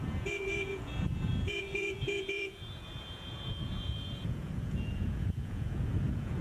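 Car horns tooting in two bursts of short blasts, a couple of toots about half a second in and then a quick run of four, as a line of taxis drives past. A thinner, higher horn tone follows for about a second and a half, over a low rumble of passing engines and wind.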